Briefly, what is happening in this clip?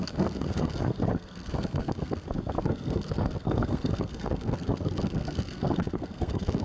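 Eglide 42 electric skateboard rolling at speed over asphalt: a continuous low rumble and rapid rattle from the wheels and deck, with a few brief lulls.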